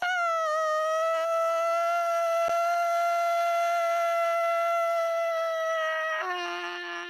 Speech > Solo speech
I made this sound when i remembered Deltarune tomorrow
I remembered Deltarune tomorrow can actually be said tomorrow (at the time of uploading), and I made this noise in response to brain